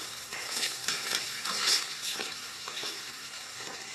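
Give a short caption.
Sliced pig liver sizzling in hot lard in a stainless steel pot, stirred with wooden chopsticks that tap and scrape against the metal now and then.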